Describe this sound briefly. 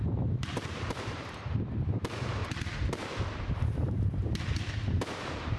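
Professional fireworks display fired from a single position: a rapid, continuous barrage of shots and bursts, deep thumps under crackling, with no real pause.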